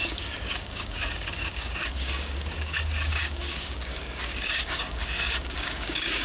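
Knife blade shaving the end of a new wooden axe handle, a series of faint, irregular scraping strokes as the wood is pared to fit the head.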